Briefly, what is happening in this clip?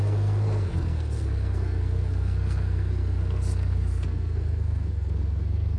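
Suzuki Jimny JB23's small turbocharged three-cylinder engine running under load while off-roading, a loud low drone.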